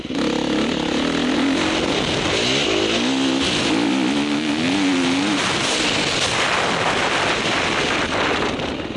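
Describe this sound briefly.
KTM 350 dirt bike's engine heard from on board, revving up and down again and again as the bike accelerates and shifts along a dirt motocross track.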